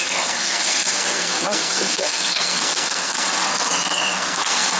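Sliced onions sizzling steadily in a frying pan.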